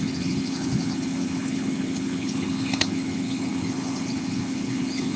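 Outdoor ambience by a pond: a steady low hum and a steady high thin whine, with faint bird chirps between a half and one and a half seconds in. One sharp click comes a little over two and a half seconds in.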